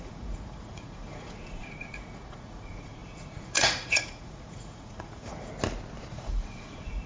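Small handheld stapler squeezed and fired through the folded vacuum-cleaner-bag material of a mask, a sharp double clack about three and a half seconds in. A smaller click follows about two seconds later, over light handling rustle of the paper.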